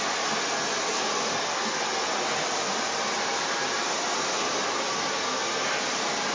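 A hair dryer running steadily, an even blowing hiss that does not change.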